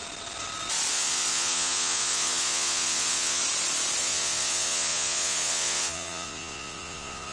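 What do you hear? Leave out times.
Door-mounted machine gun on a UH-1Y Venom helicopter firing.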